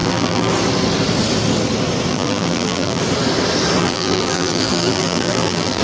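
Steady outdoor background noise: an even hiss with a faint constant low hum, with no clear single event standing out.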